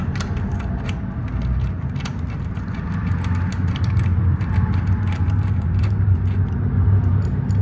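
Small irregular metallic clicks of a hand tool with a socket extension as the mounting bolt of a motorcycle frame slider is screwed into its aluminium bracket, over a steady low hum.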